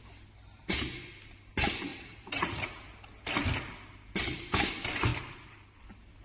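GOA-1580B-7 direct-drive double-needle compound-feed industrial sewing machine stitching leather in about six short runs, each starting abruptly, over a steady low hum.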